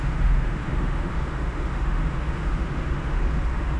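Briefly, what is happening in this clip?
Steady low rumble of a car driving through city traffic, engine and tyre noise without break.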